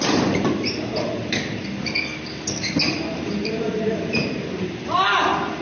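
Badminton racket smashing a shuttlecock about a third of half a second in, followed by a few lighter sharp hits, with players' voices in a large echoing hall, loudest near the end.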